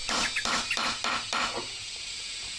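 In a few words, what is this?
hammering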